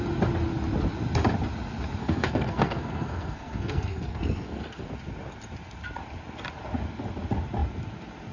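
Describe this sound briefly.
Rear-loader garbage truck idling while wheeled trash carts are tipped into its hopper, with repeated sharp knocks and bangs of carts and trash against the hopper.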